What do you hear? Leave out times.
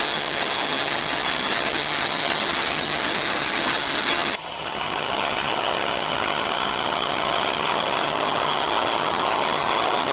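Orenda 14 axial-flow turbojet running on a test stand.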